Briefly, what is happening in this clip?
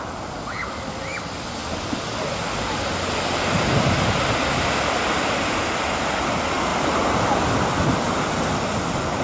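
Sea waves washing onto the beach.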